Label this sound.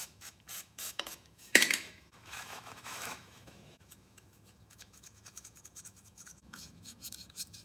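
razor blade scraping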